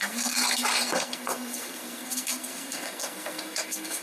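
Metal clinking and clanking as an LS V8 engine hanging from a lifting chain is lowered into the engine bay. The chain and hook rattle and the block knocks against metal, with a cluster of clinks early and one sharp clank about a second in, then scattered lighter clicks.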